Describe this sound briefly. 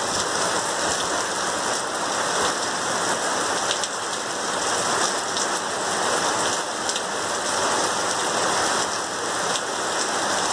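Heavy thunderstorm downpour: a steady, dense hiss of rain pouring onto wet pavement and rooftops.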